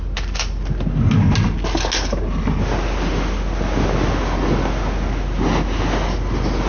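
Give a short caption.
Bedclothes rustling and being handled over quiet room tone.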